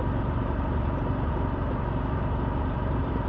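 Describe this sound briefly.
1999 Orion V city bus engine idling steadily, heard from inside the passenger cabin while the bus stands still.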